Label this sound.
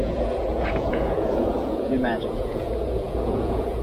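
wind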